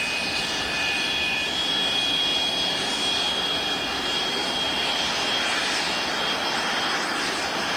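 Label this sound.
jet engine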